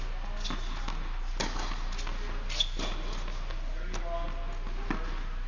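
Tennis rally on an indoor court: racket strikes and ball bounces as sharp knocks about a second apart, the loudest a little under one and a half seconds in.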